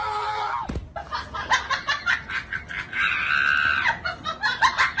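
A sharp thump about a second in, followed by a person laughing hard in quick, high-pitched bursts, with a held squeal midway.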